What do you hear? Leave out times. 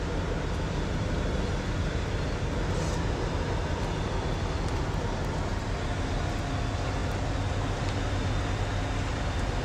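Steady road and engine noise inside a moving car's cabin, a low drone under an even rush of tyre and wind noise.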